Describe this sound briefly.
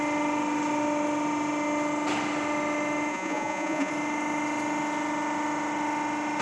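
Tilting gravity die casting machine running a dry cycle: a steady hum from its hydraulic drive as the die tilts back upright.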